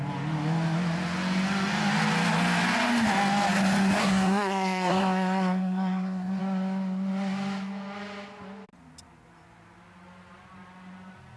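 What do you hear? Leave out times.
First-generation Renault Clio rally car at full throttle.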